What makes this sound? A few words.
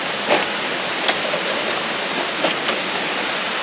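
axe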